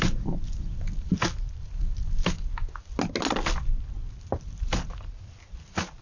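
A roll of waterproofing membrane being unrolled and pressed flat on wooden decking: sharp crackles and knocks about once a second, over a steady low rumble.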